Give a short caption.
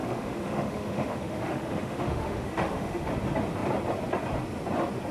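A train running along the track, its wheels clicking irregularly over rail joints and points above a steady rumble, heard from the driver's cab.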